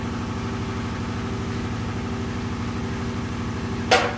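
Steady, engine-like machine hum running in the background, with one sharp knock about four seconds in.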